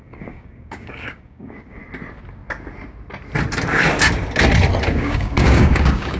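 A glass storm door and then the front door being opened by hand: faint footsteps, then about three and a half seconds in a rattle of handle and frame with two solid knocks about a second apart.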